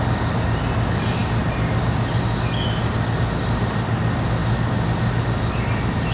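Insects buzzing in a steady pulse, about one burst a second, over a low continuous hum, with a couple of faint short chirps.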